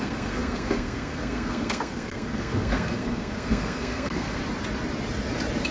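Tornado wind blowing hard: a steady, dense rushing rumble, with a few faint sharp clicks through it.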